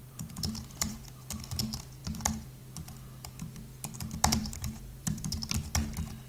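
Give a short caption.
Typing on a computer keyboard: faint runs of quick keystrokes with short pauses between words and phrases, over a steady low hum.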